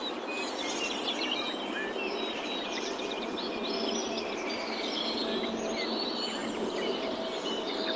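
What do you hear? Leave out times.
Outdoor ambience of several small birds chirping and calling in short, quick notes, over a faint steady hum.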